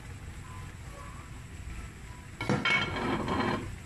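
A metal pot lid clanks against the rim of a metal cooking pot as it is lifted off, with a sharp clang about two and a half seconds in and about a second of ringing clatter.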